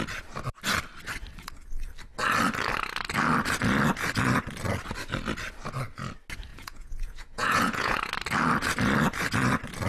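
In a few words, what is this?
dog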